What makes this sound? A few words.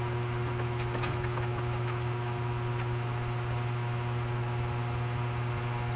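hum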